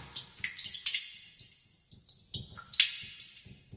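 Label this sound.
water drip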